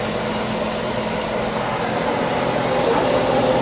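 A steady, even hiss and hum of machine or room noise, with a faint steady tone coming in about three seconds in.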